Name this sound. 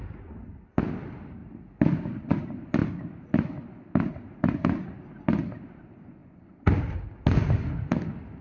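fireworks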